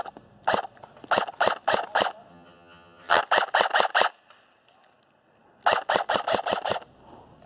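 Airsoft rifle shots: a few single shots, then two quick strings of about five and seven shots with a short lull between them.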